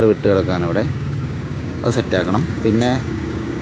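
A man talking in short phrases over a steady low hum.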